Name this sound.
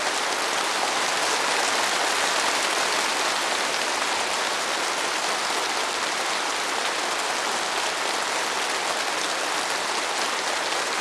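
crowd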